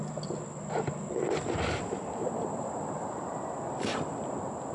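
Steady high-pitched drone of insects, with a few faint short sounds about a second in and a sharp click late on.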